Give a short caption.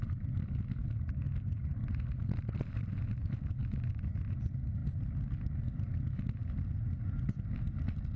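Steady low rumble of wind buffeting a ride-mounted camera's microphone while tyres roll over a gravel track.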